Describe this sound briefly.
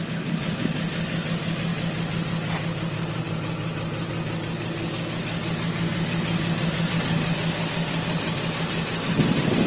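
Engine of a 1941 fire engine idling with a steady low hum.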